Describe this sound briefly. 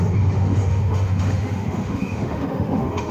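Freight train of tank cars and hoppers rolling past close by: a steady rumble and clatter of steel wheels on the rails.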